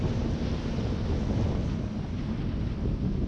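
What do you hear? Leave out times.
Jet ski engine running at speed, its drone wavering and rising and falling with the throttle, under heavy wind buffeting on the microphone and the rush of water and spray.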